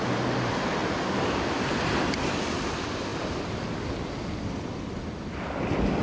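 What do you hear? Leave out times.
Sea surf breaking and washing up a sandy beach, with wind buffeting the microphone.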